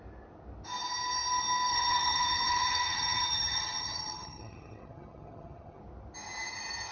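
Recorded railway wheel-flange squeal played by an Iowa Scaled Engineering Squealer sound module, set off as an HO scale model train passes its sensor. High screeching tones come in spells: one fades just after the start, a longer, louder one runs from about a second and a half to four and a half seconds in, and another starts near the end, over a steady low rumble.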